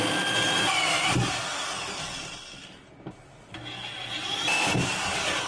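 Power drill with a hole saw cutting holes through the wall for a bidet valve. It runs in two bursts, the motor whining and the saw grinding, the second starting about three and a half seconds in, with a sharp knock in each.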